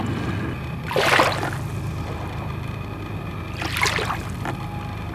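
Shallow water splashing and lapping at a sandy shoreline, with two louder washes about a second in and again about three and a half seconds in, over a steady low rumble.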